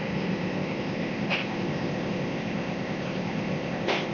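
Steady hum of running kitchen machinery, an even drone with a low tone. Two faint soft clicks sound over it, one about one and a half seconds in and one near the end.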